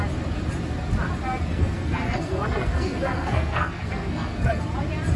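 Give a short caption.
Peak Tram funicular car running down its track, heard from inside the cabin as a steady low rumble, with passengers talking over it.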